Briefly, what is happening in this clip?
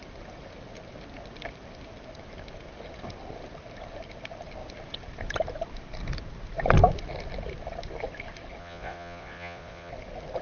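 Muffled underwater ambience heard through a submerged camera.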